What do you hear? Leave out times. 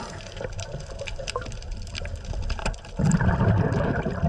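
Water sloshing and bubbling heard underwater by the camera, swelling and easing in surges as the diver swims along the seabed and up toward the surface.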